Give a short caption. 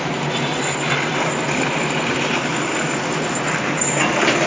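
Tuna purse seiner setting its net: a steady mechanical rumble and rattle as the net and its float line run off the stern deck into the sea while the vessel is under way, with wash of the wake.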